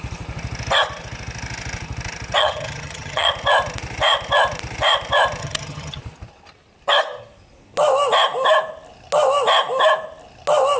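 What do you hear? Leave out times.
Dog barking over and over.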